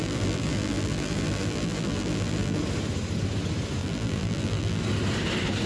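Steady road noise from an open three-wheeler rickshaw in motion, a low rumble with the wind and traffic around it. An oncoming bus passes close near the end.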